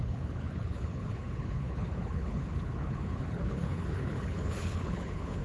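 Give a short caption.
Steady city street traffic noise, the rumble of scooters and cars passing on the road.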